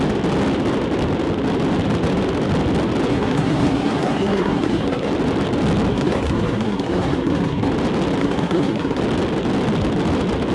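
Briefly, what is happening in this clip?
Fireworks display: a dense rapid run of bangs and crackles from many shells bursting together.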